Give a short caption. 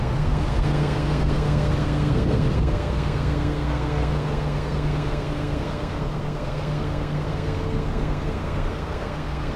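Street traffic and wind on the microphone of a bicycle-mounted camera while riding.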